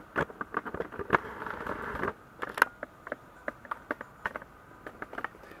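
Handling noise as the camera is moved back: rustling with quick irregular clicks for about two seconds, then scattered light clicks and taps.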